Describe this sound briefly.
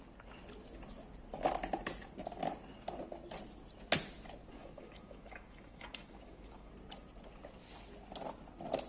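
A Greater Swiss Mountain Dog chewing and crunching hard, frozen bread, with sharp clicks and crunches.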